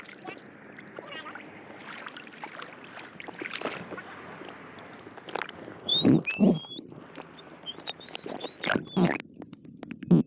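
Shallow sea water sloshing and splashing around a camera held at the surface and dipped under, with gurgles and sudden knocks, the loudest about six seconds in.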